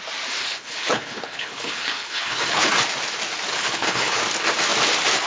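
Rustling and soft knocks as a pair of sneakers is handled and laid down on a heap of used shoes, with a sharper knock about two and a half seconds in.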